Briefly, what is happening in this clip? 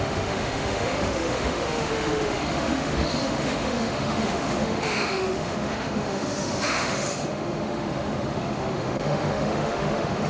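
Toyohashi Railway Mo 780 tram with a Toyo early GTO-VVVF inverter.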